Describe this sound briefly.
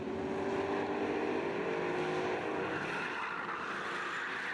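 Engines of several racing karts running at race pace as they lap the track, rising and falling in pitch as they accelerate and lift, and loudest as the pack passes closest.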